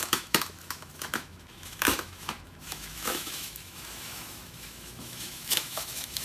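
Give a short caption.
Bubble wrap and plastic packaging crinkling and tearing as they are pulled off by hand.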